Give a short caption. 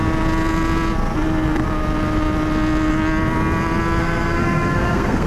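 Kawasaki Z900's 948 cc inline-four, fitted with a full-system aftermarket exhaust, under full-throttle acceleration.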